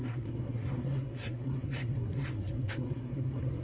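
Plastic LED corn lamp being handled and screwed into a socket: about five sharp clicks and light scrapes, over a steady low hum.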